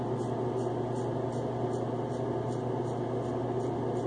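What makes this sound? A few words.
safety razor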